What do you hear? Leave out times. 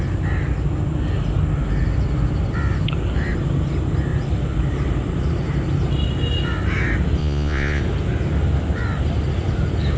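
Crows cawing again and again, in short runs of two or three calls, over a steady low rumble.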